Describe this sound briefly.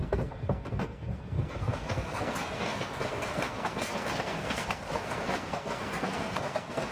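Narrow-gauge steam train running, wheels clacking over the rail joints.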